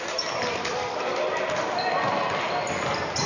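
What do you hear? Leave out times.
Basketball game sounds in a gym: a basketball being dribbled on the hardwood floor, with players and spectators calling out, all echoing in the large hall.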